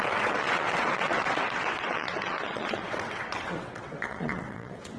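Audience applauding a speaker's introduction, the clapping thinning out to a few scattered claps and then cutting off suddenly.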